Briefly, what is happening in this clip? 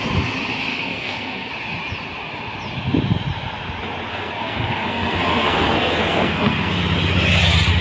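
Cars passing on the road alongside, tyre and engine noise swelling and fading.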